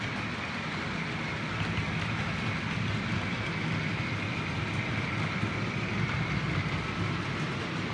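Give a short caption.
Several OO gauge model trains running on the layout's track: a steady whir of small motors and wheels on the rails.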